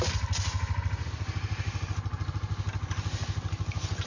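Small engine idling with an even, low, rapid throb. About half a second in, a brief scrape of a snow shovel pushing snow.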